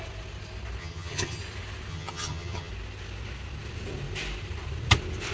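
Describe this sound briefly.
Scattered light clicks and rattles of plastic dashboard parts and a wiring harness being handled with a plastic trim tool.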